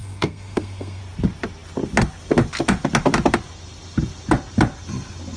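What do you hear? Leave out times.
Irregular clicks, taps and knocks as a pet-door frame is handled and clamped into an exterior door.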